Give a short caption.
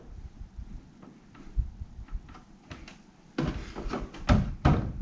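Mash screens being handled and fitted into a clear plastic step filter: repeated knocks, clicks and clatters of the parts against the plastic, coming in bunches with short pauses between.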